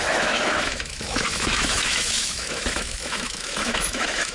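Steel hardtail mountain bike (2020 Norco Torrent HT, 29er) running down a rough, rocky trail: tyres rolling over dirt and rock, with the chain and frame rattling and repeated sharp knocks as the unsuspended rear end hits bumps.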